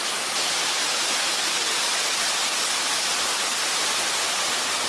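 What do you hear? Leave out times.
Steady hiss of outdoor background noise.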